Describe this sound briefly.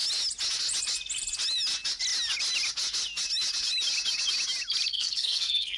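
Bird-lure recording of sooty-headed bulbuls calling noisily and agitatedly, mixed with a dense chatter of small birds: many overlapping chirps and quick notes.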